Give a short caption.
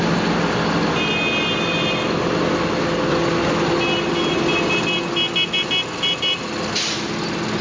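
Diesel engines of a column of modern farm tractors running as they drive past one after another.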